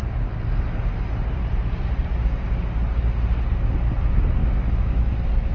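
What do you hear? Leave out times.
Steady low engine rumble from a large container ship leaving its berth, even throughout with no distinct events.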